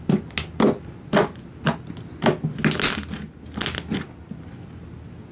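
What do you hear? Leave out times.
Fluffy shaving-cream slime being kneaded and squeezed by hand, giving off irregular squishy crackles and pops.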